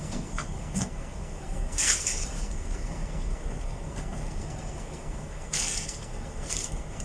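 Steady low rumble aboard a tanker underway in a rough sea, with a few brief hissing bursts about two and five and a half seconds in.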